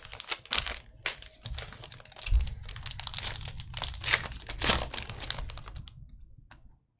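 Foil wrapper of a trading-card pack crinkling as it is torn open and peeled by hand. The dense crackling stops about six seconds in, followed by a few faint clicks of cards being handled.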